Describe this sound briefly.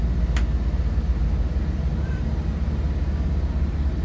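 Steady low rumble of a vehicle engine.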